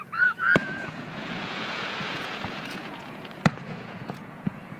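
Distant aerial fireworks: a sharp bang a little under a second in and another about three and a half seconds in, with a steady hiss between them and a few smaller pops near the end. Geese honk during the first second.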